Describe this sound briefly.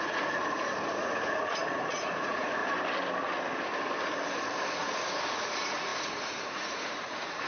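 Old street tram rolling past at close range, its steel wheels clattering over the rails.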